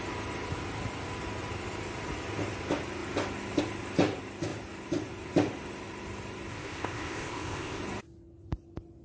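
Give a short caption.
Steady low rumble of machinery.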